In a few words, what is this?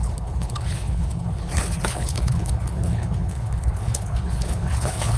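twigs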